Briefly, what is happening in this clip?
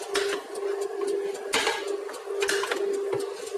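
Open electric toaster oven, just switched off hot, with a steady faint hum and four sharp metallic ticks at uneven spacing.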